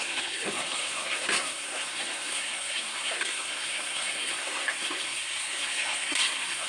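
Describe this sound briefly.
Cut vegetables sizzling as they go into hot oil in a wok.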